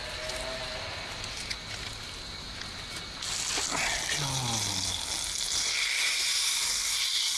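Butter sizzling as it melts in a hot stainless steel pot over a wood fire, starting suddenly about three and a half seconds in and growing louder toward the end.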